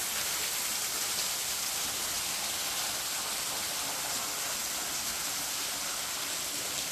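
Waterfall pouring off a rock overhang and splashing onto wet rocks below: a steady, unbroken rushing hiss.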